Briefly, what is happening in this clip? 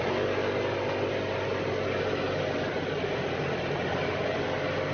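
An off-road vehicle's engine running under load on a rough dirt trail, its revs rising and easing off several times as it is driven over the bumps.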